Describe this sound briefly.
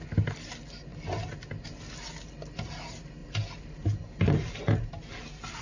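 An oiled hand kneading soft, sticky yeast dough in a stainless steel pot: irregular wet slaps and squelches, with sharper knocks against the pot now and then.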